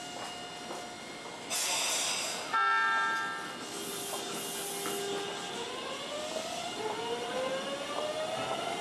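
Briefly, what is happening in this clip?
A Tobu 100 series Spacia electric limited express pulls out.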